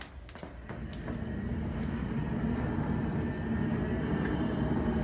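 Coal forge fire burning hard under its air blast, a steady rushing rumble that builds up about half a second in and holds, with a few sharp crackles and clicks at the start.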